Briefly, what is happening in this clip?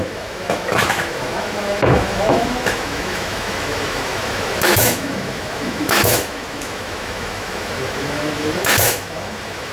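Pneumatic brad nailer firing brads into a plywood speaker cabinet.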